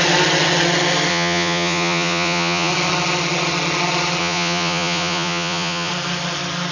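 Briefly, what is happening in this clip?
DJI Inspire quadcopter hovering low, its four rotors giving a steady whirring hum over the rushing hiss of its downwash blowing across the driveway.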